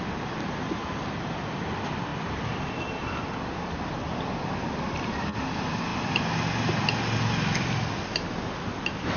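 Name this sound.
traffic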